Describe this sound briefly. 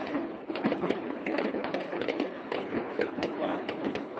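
Many fireworks going off at once: a dense, unbroken crackle of bangs and pops.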